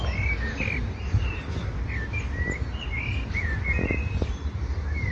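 Garden birds chirping: many short, quick calls and little rising and falling notes, over a low steady background noise. The sound cuts off suddenly near the end.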